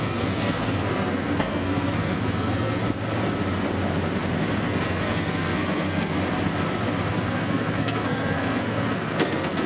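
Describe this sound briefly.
Heavy diesel excavators running and digging: a steady low engine drone with a thin high whine above it and a few sharp clanks.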